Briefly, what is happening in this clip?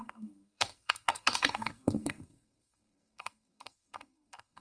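Light clicks and taps from handling: small plastic toy figures knocking on a hard wooden floor and the camera being touched.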